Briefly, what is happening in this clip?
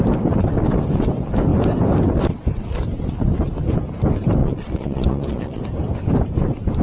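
Hoofbeats of an Arabian horse moving at pace over a grassy track, a quick irregular run of strikes over a steady low rumble of wind on the microphone.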